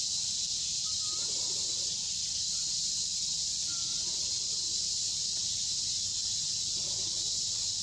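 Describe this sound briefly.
Steady, high-pitched drone of insects filling the forest. A few faint, short chirping calls are heard over it.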